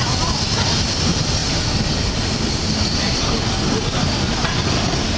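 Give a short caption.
Vintage wooden railway carriages rolling slowly past a platform behind a steam locomotive, with a low rumble and a loud, steady hiss.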